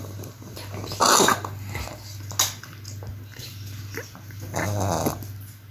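Boston terrier puppy grumbling and giving a loud noisy huff about a second in while its claws are clipped. Sharp clicks come from the nail clipper a couple of times.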